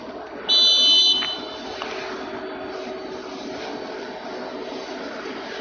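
A single short, shrill whistle blast lasting under a second, almost certainly the referee's whistle marking the start of a minute's silence. A steady low background hum follows.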